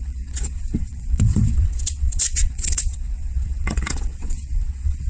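Knife cutting into a thin stick of wood: a handful of short, sharp cuts and snaps, with a dull knock about a second in.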